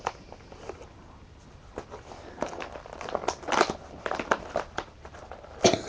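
Plastic toy blister packaging being handled and pried open: crinkling with scattered sharp clicks and crackles, busiest about three and a half seconds in and again near the end.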